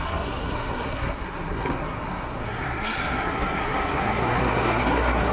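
Steady low rumble of a motor vehicle's engine running, growing a little louder near the end.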